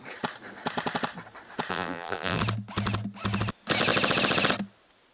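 Airsoft electric rifles firing several short full-auto bursts of rapid clacks, some with the low hum of the gearbox motor under them. The loudest and longest burst, about a second, comes near the end.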